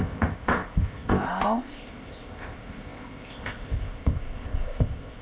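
Metal meat mallet pounding thin beef on a wooden cutting board: three quick blows about a third of a second apart, followed near the end by a few dull low thuds.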